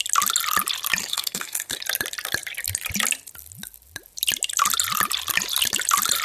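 Water poured in a thin stream into a glass, splashing and bubbling with many quick plops, some rising in pitch. The pour breaks off for about a second a little past the midpoint, leaving a few drips, then starts again.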